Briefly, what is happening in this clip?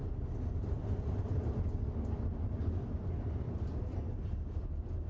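Storm noise aboard a ship pitching through heavy seas: a loud, steady rumble of wind and breaking waves, deepest in the low end, with no distinct single crashes.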